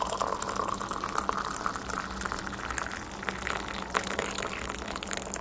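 Freshly brewed coffee being poured from a French press into a cup: a faint liquid pour with many small crackling pops, with a filling note near the start.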